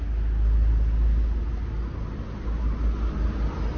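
Road traffic passing close by: a steady low rumble of engines and tyres that swells about half a second in.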